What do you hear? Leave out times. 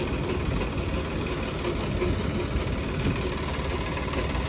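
Massey Ferguson 9500 tractor's diesel engine running steadily, driving a tractor-powered thresher whose drum and fan add a continuous mechanical rumble and rattle.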